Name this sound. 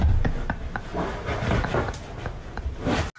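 puppy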